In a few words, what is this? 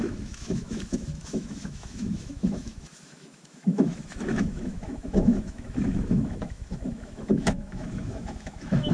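boat engine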